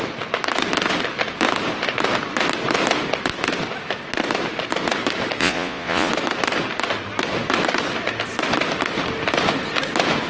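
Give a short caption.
Fireworks display.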